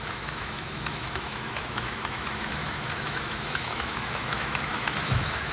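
HO scale model passenger cars rolling past on the track, their wheels making a steady rattling hiss with many small irregular clicks. There is a brief low thump near the end.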